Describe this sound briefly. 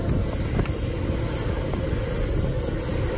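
MD 500-series light turbine helicopter running on the ground with its main rotor turning before lift-off: a steady low engine-and-rotor noise with a thin, high turbine whine above it.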